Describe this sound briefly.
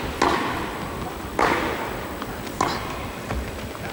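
Tennis rally opening with a serve.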